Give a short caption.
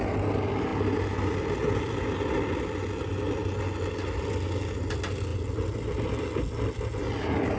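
Oxy-acetylene torch flame burning with a steady hiss while brazing a copper refrigerant line.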